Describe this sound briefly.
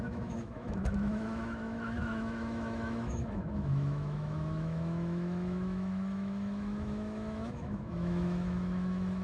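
Turbocharged Honda Jazz (GK) four-cylinder engine with a manual gearbox, heard from inside the cabin under hard acceleration.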